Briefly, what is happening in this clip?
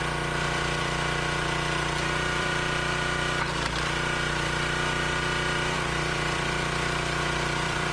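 Small gas engine of a 27-ton Crimson hydraulic log splitter running steadily under the operator's hand.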